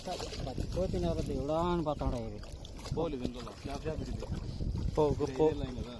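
Men's voices talking, mostly speech, over a steady low rumble of wind on the microphone and water around someone wading.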